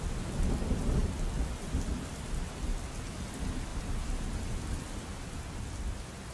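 A low rumble of thunder over steady rain. The thunder breaks sharply right at the start and slowly rolls away.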